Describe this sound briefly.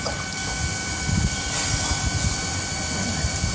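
Cooked dal being mashed and churned with a hand masher in a small pot: irregular soft, wet thuds and stirring strokes, over a steady background hum.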